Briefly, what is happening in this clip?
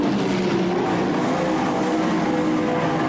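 Dirt-track race trucks' engines running at speed on the track, their engine notes rising and falling as they go by.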